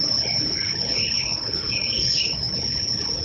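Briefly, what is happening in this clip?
A steady high-pitched insect trill.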